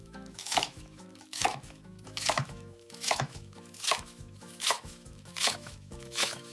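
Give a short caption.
Kitchen knife chopping napa cabbage on a cutting board.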